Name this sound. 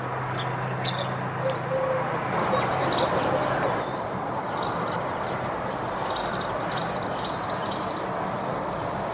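songbird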